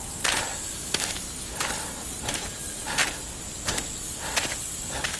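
Footsteps on a dirt road, a step about every two-thirds of a second, over a steady hiss.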